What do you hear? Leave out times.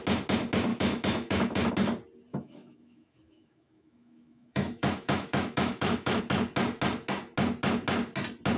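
Rapid tapping of metal on metal.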